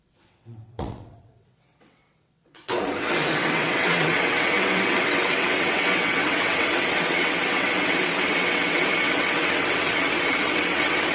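Electric mixer grinder switching on about two and a half seconds in and running steadily with a whine, blending melon pulp with sugar. Before it starts, a single short knock.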